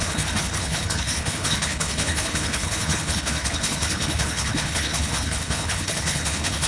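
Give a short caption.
Garrett steam traction engine climbing a hill under load: a loud, steady run of engine and road noise with a strong low rumble.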